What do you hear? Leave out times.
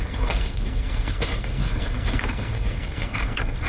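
Paper food wrapper crinkling and rustling as it is handled, with scattered crisp clicks.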